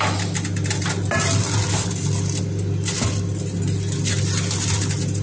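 Spoon working through cooked rice in a metal pot: soft scraping and one light knock of the spoon on the pot about a second in, over a steady low hum.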